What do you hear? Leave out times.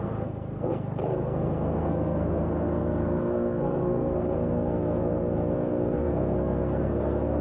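Small motorcycle engine running steadily under way, heard from on board the bike.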